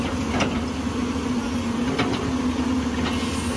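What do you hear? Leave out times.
Hyundai 210 crawler excavator's diesel engine running steadily as it loads fly ash into a tipper truck, with a few faint knocks over the drone.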